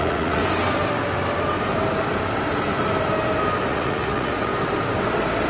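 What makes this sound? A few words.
machinery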